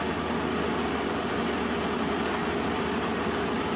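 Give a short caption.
Komatsu PC200 hydraulic excavator's diesel engine running steadily while it digs, with a steady high whine on top.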